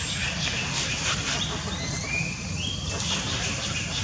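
A thin, high-pitched animal call that rises in small steps, from about one and a half seconds in to past the three-second mark, over a steady low background rumble.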